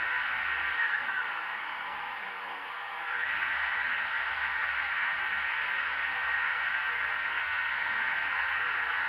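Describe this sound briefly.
Steady rush of air and fan noise on the flight deck of a powered-up Boeing 777.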